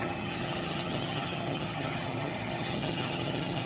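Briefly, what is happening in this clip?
JCB 3DX backhoe loader's diesel engine running steadily while the backhoe works. It has a low steady hum that breaks off briefly a few times, and occasional clanks and knocks as the bucket works into a debris pile.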